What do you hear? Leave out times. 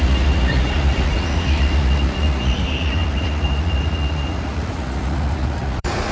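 Road traffic passing on a busy street.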